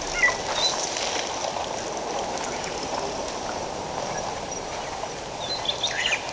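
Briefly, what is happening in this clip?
Outdoor bush ambience.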